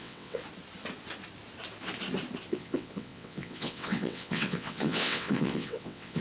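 A small puppy making short, irregular little vocal noises while playing, mixed with quick scuffling sounds, busiest in the second half.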